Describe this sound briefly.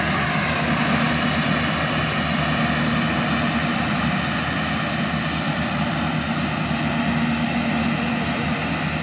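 Yanmar YH700 rice combine harvester running steadily as it harvests standing rice, a continuous engine drone at a constant pitch.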